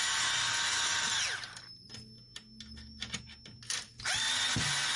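Power screwdriver running twice, each time with a steady whine for about a second and a half that then winds down, as it backs out screws.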